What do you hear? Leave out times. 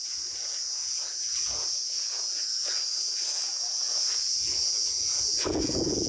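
Steady high-pitched insect chirring over footsteps on dry, stubbly ground.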